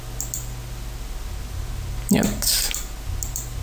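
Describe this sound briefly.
Computer mouse clicking a few times at scattered moments, short sharp ticks, over a steady low hum.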